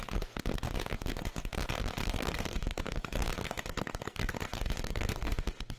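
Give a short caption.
A string of firecrackers going off on the ground.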